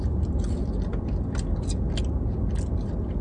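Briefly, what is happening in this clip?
A person chewing French fries close to the microphone, with irregular small mouth clicks and crunches, over a steady low rumble.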